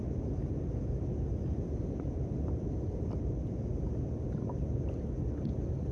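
Wind buffeting the microphone on open water: a steady low rumble, with a few faint small clicks.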